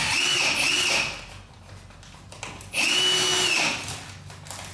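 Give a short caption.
Power drill running in short bursts.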